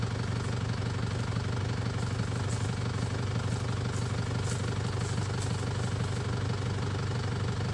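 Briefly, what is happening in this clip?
A vehicle engine running steadily at idle.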